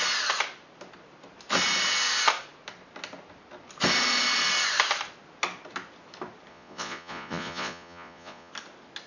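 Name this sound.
electric screwdriver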